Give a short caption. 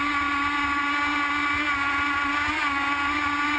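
Two-stroke nitro glow engine of a radio-controlled boat running at high revs, heard from a camera mounted on the hull.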